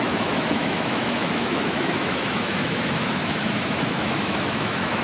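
Steady, even rush of flowing water from a small monsoon stream and waterfall.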